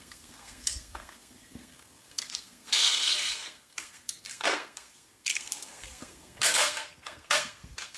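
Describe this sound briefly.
Hands working at a tennis racket stringing machine.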